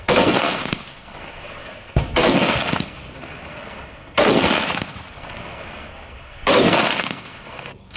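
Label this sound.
pistol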